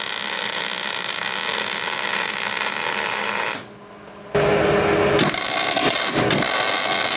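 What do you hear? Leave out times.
MIG welder arc crackling steadily as a bead is laid on steel tube.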